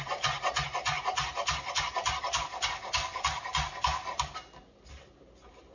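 Chef's knife chopping green onion on a bamboo cutting board: a quick, even rhythm of about four cuts a second that stops about four and a half seconds in.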